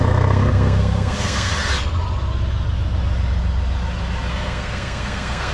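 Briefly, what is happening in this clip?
Scania R530's V8 diesel engine running under way, heard from inside the truck's cab.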